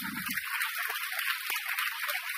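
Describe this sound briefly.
Audience applauding.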